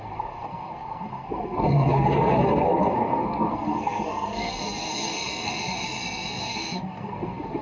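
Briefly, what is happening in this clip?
A scuba diver breathing through a regulator underwater: a hissing inhalation through the demand valve alternating with a rumbling gush of exhaled bubbles.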